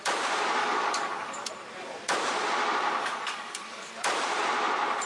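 Three .45 ACP pistol shots from a Sig Sauer P220, about two seconds apart, each with a long echo that rings and dies away in the indoor range.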